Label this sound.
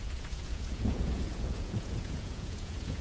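rain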